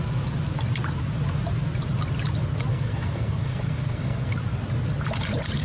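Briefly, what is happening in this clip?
Water splashing and lapping as macaques swim, over a steady low rumble.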